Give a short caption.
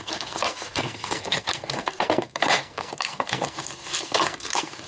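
Toy packaging being torn open by hand: a plastic blister pack crinkling and its cardboard backing card ripping, in a dense run of irregular crackles and tears.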